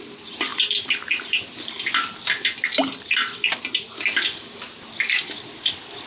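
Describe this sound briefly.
Hot oil crackling around a cheburek deep-frying in a cast-iron cauldron.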